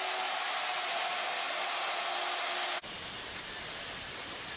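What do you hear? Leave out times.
An electric power tool cutting steel stock.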